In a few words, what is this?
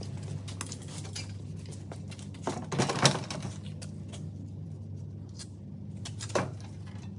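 workshop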